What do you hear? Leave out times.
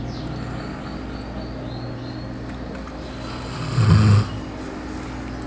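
Sleeping dog snoring loudly.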